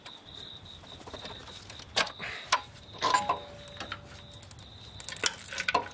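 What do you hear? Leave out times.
Scattered metallic clinks and clicks as the timing chain and camshaft sprocket are worked loose on a Nissan QG18DE engine's cylinder head.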